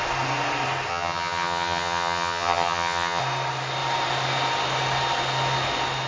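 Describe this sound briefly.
Creality Ender 3-series 3D printer running: its cooling fans whir steadily while the stepper motors hum in short tones that change and break off as the print head moves.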